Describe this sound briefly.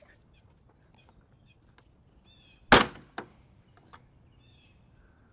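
Plastic headlight trim being pried off a truck's fender with a rag-wrapped plastic pry tool: a few faint clicks and scrapes.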